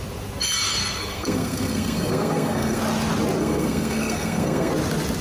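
A 250X three-servo horizontal flow-wrap packing machine is started: a brief high-pitched buzz comes about half a second in, a sharp click follows, and then the machine runs with a steady low hum and a busy mechanical clatter as its conveyor feeds hinges in.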